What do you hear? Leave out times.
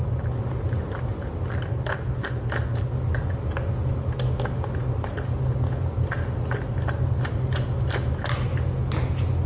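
Scattered small clicks and knocks of a screwdriver working the screws of a plastic CEE form industrial plug and of its plastic housing and contact insert being handled and pulled apart, over a steady low hum.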